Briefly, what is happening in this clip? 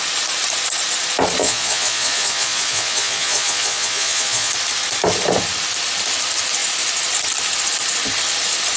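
Metal spoon clinking and scraping in a stainless steel mixing bowl while seasonings and olive oil are stirred together, with a few sharp knocks as the spoon and bottles hit the bowl or counter, over a steady faint hiss.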